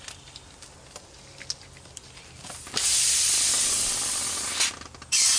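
Air hissing out of a pressurized tire through a quarter-inch puncture as the bolt in it is pulled free, with the tire's TireJect sealant inside. The hiss starts with a click about two and a half seconds in and fades over two seconds, and a second short burst of hiss comes near the end.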